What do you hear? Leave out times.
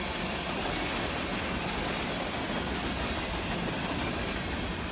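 Freight cars of a manifest train rolling past: a steady rumble of steel wheels on rail, with scattered clicks as the wheels pass over the rail joints.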